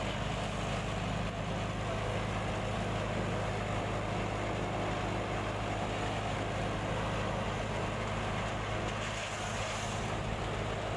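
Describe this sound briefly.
Amar Toka chaff cutter running steadily under a constant engine drone, chopping dry maize stalks as they are fed in by hand.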